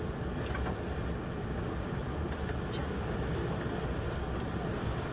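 Steady low rumble of a bus's engine and road noise heard inside the cabin while it drives, with a few faint clicks and rattles.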